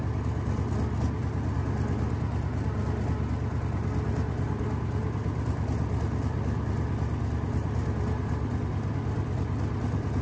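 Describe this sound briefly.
Hino F21C V8 diesel engine of a paddy-field puddling tractor running steadily at an even speed.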